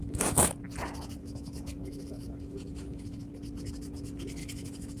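Pedicure foot file rasping back and forth on the skin of a foot in quick, repeated scratchy strokes, with one louder scrape about half a second in and a steady low hum underneath.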